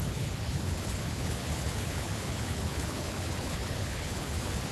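Heavy rain pouring down steadily, a dense even hiss with no let-up.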